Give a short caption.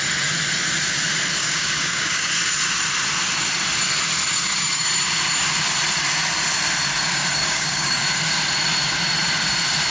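Twin General Electric J85 turbojets of a Marine F-5N fighter running at idle on the ramp: a steady jet rumble with a constant high whine.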